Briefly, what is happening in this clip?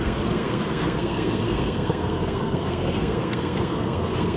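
Water rushing out of a corrugated culvert pipe into a creek, a steady churning outflow swollen by heavy rain.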